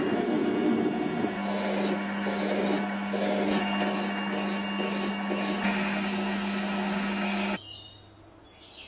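Small metal lathe running with a steady hum as it turns a steel part, first under the cutting tool and then with a file worked against the spinning part in repeated strokes. The machine sound cuts off abruptly near the end, leaving a quiet background.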